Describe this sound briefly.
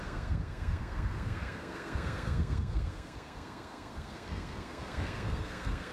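Wind buffeting the microphone in uneven gusts, over the distant hiss of an Airbus A380's jet engines as the airliner comes in on approach with its landing gear down.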